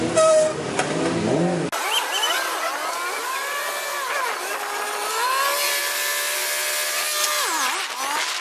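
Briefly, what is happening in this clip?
Honda CBR600F4i's inline-four engine revving up and down over and over as the bike is worked through tight turns and short bursts of throttle.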